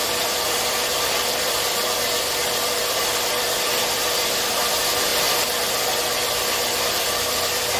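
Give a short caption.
4x6 horizontal metal-cutting bandsaw running steadily, its 18-teeth-per-inch blade cutting through a bundle of 11-gauge square steel tubing: an even hiss of the blade over the motor's hum, with one steady tone.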